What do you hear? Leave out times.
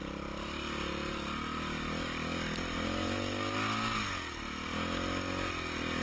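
Dirt bike engine heard from on board as it is ridden over a dirt trail, its pitch rising and falling with repeated bursts of throttle.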